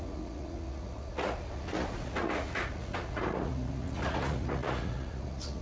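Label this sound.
knocks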